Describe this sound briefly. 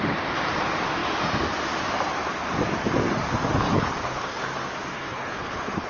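City street traffic, with cars driving past.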